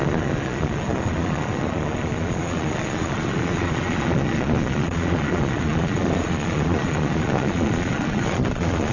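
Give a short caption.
Aircraft turbine noise on a flight line: a steady whine with thin high tones.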